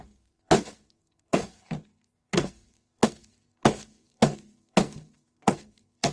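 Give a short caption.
Hammer blows breaking up a block of dry ice in a plastic cooler.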